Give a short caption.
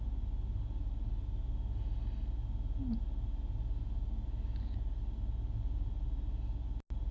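A loud, steady low hum with faint hiss over it.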